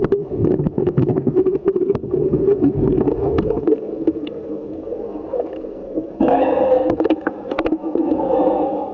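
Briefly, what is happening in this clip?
Muffled water sound recorded underwater while swimming in a flooded cave, with gurgling and many sharp clicks and knocks.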